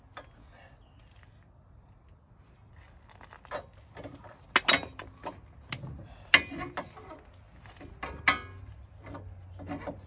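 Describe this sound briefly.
Clanks and knocks of hand tools and metal parts at a car's front suspension.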